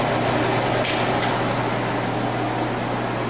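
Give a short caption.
French toast sizzling in a frying pan.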